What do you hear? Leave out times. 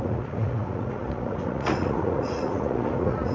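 Running noise of a Meitetsu 6500 series electric train heard from inside the driver's cab: a steady low hum from the motors and wheels on the rails.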